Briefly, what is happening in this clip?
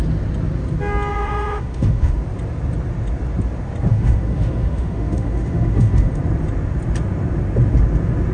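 Steady road and engine noise of a car being driven along a busy road, with two short vehicle horn honks.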